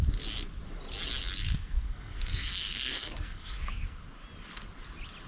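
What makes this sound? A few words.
fishing reel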